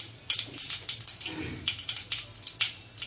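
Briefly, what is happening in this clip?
Mustard seeds popping and crackling in hot oil in a kadai.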